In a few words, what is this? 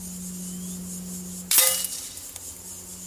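air rifle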